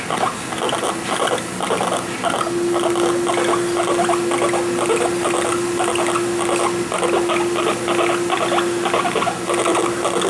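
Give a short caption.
Guinea pig purring while held and stroked.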